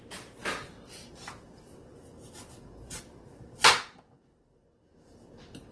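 Chef's knife cutting the end off a raw green papaya on a plastic cutting board: scattered light knocks and scrapes, with the loudest knock about four seconds in.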